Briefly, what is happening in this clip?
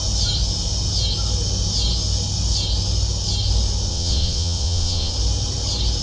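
Insect chorus.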